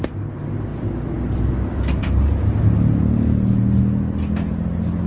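A steady engine hum that swells about two to three seconds in and then eases, with a few sharp clicks over it.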